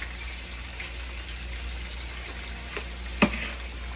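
Food frying in oil with a faint steady sizzle over a low steady hum, and one sharp knock about three and a half seconds in.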